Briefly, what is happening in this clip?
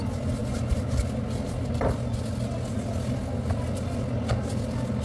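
Steady low hum, with dull thuds of gloved hands pressing and slapping pizza dough on a floured kitchen counter.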